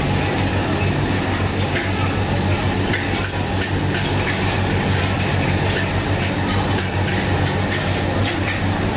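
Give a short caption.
Steady, loud machine hum, like a fan or motor running at a cooking stall, with scattered light clicks and clatter over it.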